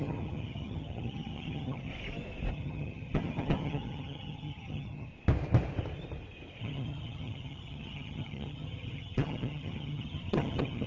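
Aerial firework shells bursting: a loud bang at the start, then single booms every two to four seconds, each trailing off in an echo, and a quick run of sharper cracks near the end.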